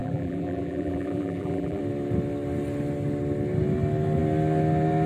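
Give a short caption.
A motor boat's engine running.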